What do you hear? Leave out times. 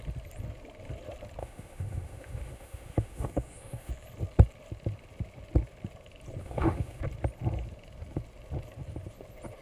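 Underwater sound of spinner dolphins whistling.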